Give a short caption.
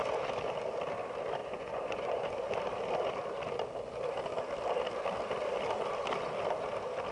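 Lego train's motor and plastic wheels running along plastic track, heard from a camera riding on the train: a steady whir with a fast scatter of clicks and rattles over the rail joints.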